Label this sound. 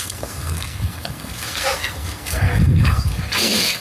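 water pouring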